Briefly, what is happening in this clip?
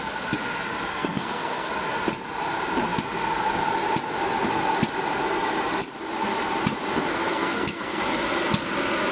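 GWR 4575-class prairie tank locomotive No. 5552 starting a four-coach passenger train.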